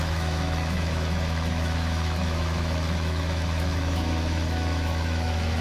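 Cessna 172's piston engine and propeller running steadily, a constant low drone with a hiss of air over it, heard from a camera mounted outside the airplane.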